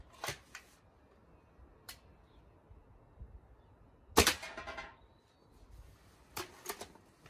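A Hatsan Striker Edge .22 spring-piston air rifle fires once, about four and a half seconds in, with a short ringing tail. Several lighter, sharp clicks and knocks come before and after the shot.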